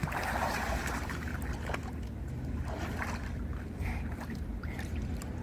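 Pool water splashing as a swimmer ducks under for a front flip, loudest about half a second in, then settling into quieter lapping and sloshing. A steady low rumble runs underneath.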